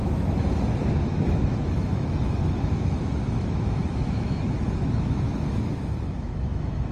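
Steady low rumble of outdoor street ambience, with no distinct events.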